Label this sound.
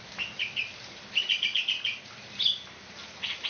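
myna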